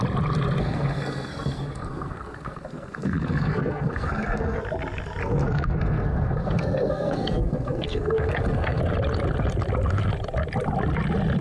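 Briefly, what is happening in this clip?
Scuba breathing underwater: the gurgling, rumbling bubble stream of exhaled air from a regulator, with a higher hiss at times from the regulator on the inhale.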